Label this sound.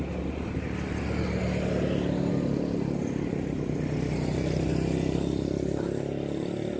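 motorcycle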